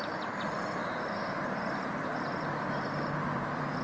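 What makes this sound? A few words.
train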